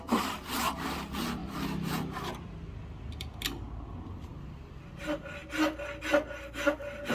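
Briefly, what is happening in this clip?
Hand saw cutting through a curly redwood axe-handle blank with quick, even strokes. After a short quieter pause, a hand file rasps back and forth along the wood in steady strokes, with a pitched ring under them.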